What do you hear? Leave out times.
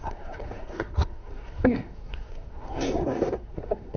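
Close-miked eating: biting and chewing, with chopsticks clicking against a metal bowl and several louder bursts of mouth noise.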